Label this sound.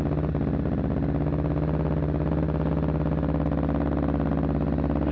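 motorcycle engine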